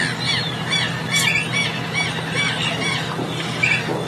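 Duckling peeping: a run of short high cheeps, two or three a second, over a faint steady low hum.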